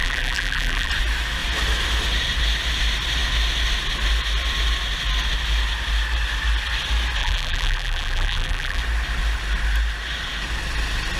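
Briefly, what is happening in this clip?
Racing go-kart engine running hard at speed, its note easing off briefly a few times, as for corners, and building again. A heavy low rumble of wind on the microphone runs underneath.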